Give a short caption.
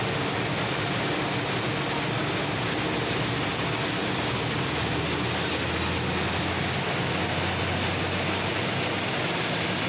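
Borewell drilling machine running steadily: a loud, constant mechanical noise with a rushing hiss.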